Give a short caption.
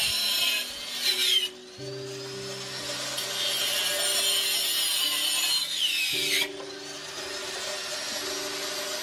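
Angle grinder cutting through a green bamboo pole.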